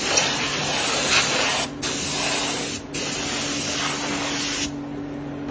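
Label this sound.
factory machinery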